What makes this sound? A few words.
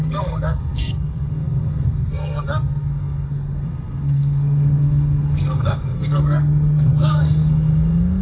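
car engine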